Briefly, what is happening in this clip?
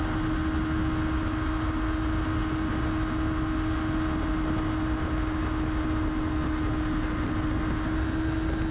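Yamaha R6 sport bike's inline-four engine running at a steady cruising pitch under a constant rush of wind on the microphone.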